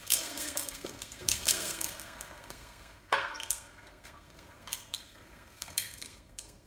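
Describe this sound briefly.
Metal climbing hardware, carabiners and a Petzl ZigZag mechanical prusik, clinking and rattling as a climber hanging on the rope works the system.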